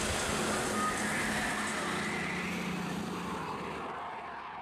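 Jet roar of a Eurofighter Typhoon's twin Eurojet EJ200 turbofans as it flies past, a loud steady rushing noise with a slowly sliding pitch, dying away toward the end.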